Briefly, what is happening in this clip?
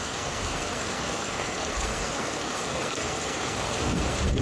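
Steady rain during a thunderstorm.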